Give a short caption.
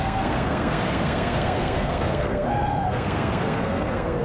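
A 5-inch FPV quadcopter's motors and propellers whine, the pitch rising and falling with the throttle. It is heard over heavy wind rush on the onboard GoPro's microphone.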